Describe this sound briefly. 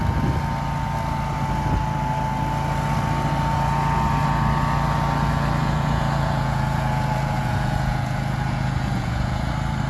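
Grillo Climber 10 AWD 27 ride-on slope mower running steadily while mowing tall grass: a low engine drone with a high whine above it that wavers slightly in pitch.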